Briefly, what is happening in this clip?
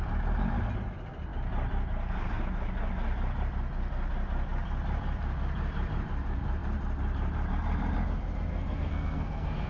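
1971 Peterbilt 359 semi tractor's diesel engine idling, with a few short air hisses.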